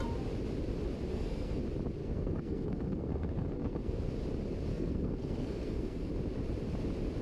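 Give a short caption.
Loud, steady rush of freefall wind buffeting the camera's microphone during a skydive.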